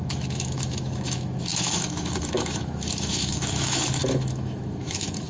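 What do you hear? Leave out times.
A metal palette knife spreading meringue across a parchment-lined metal baking tray: a few soft scraping swishes with light clinks of metal against the tray, over a low steady hum.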